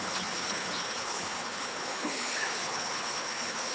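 Honey bees buzzing steadily around an open hive box.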